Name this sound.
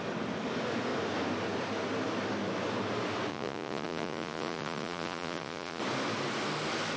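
motorcycle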